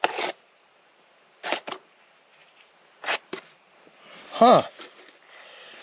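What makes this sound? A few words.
digging tool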